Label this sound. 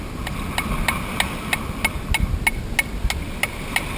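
hammer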